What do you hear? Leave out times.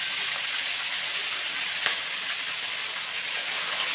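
Chicken pieces deep-frying in hot oil in a wok, a steady sizzle.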